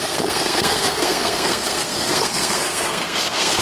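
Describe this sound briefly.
Plastic bags rustling and crinkling in bursts as they are handled and pulled out of a metal drum, with scattered sharp crackles.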